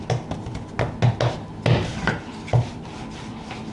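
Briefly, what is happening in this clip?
Scattered sharp wooden taps and knocks with some dry rubbing: a wooden spatula against a metal pan, and a wooden rolling pin working dough on a stone counter.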